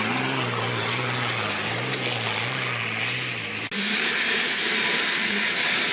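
Nissan Patrol 4x4 diesel engine labouring up a loose-rock climb, its revs rising and falling every half second or so as the throttle is worked. An abrupt cut about four seconds in switches to a noisier, more distant take of the same engine pulling hard.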